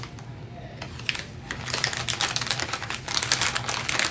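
Small plastic Lego pieces clicking against each other inside clear plastic bags as fingers rummage through them. A few scattered clicks at first, then a quick, dense run of light clicks from about two seconds in.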